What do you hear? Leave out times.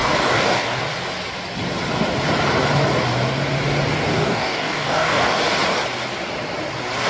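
Small waves breaking and washing up a sandy beach.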